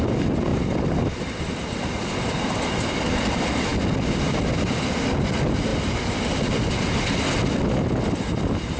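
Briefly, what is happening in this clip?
Empty grain hopper wagons of a freight train rolling past, their wheels clicking over the rail joints.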